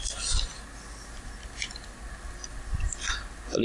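Computer keyboard keys being typed: a handful of light, separate keystroke clicks spread irregularly over a few seconds.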